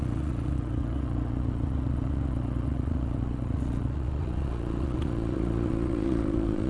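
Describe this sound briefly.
Motorcycle engine running steadily while riding along a road.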